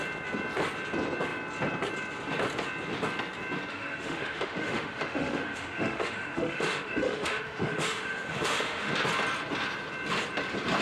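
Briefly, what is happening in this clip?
Steel wheels of the BNSF Office Car Special's stainless-steel passenger cars rolling past on curved track.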